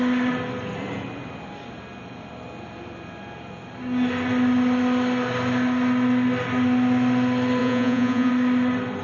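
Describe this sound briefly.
CNC router's spindle running while a V-shaped engraving bit cuts letters into a wooden board.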